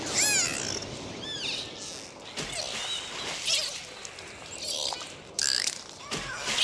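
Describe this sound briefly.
Dolphins whistling underwater.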